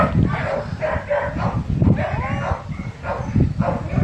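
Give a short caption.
Pet animals calling in a busy, overlapping run of short yips, whines and barks.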